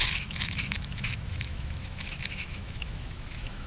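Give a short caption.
A cat chewing and crunching on a dead black squirrel.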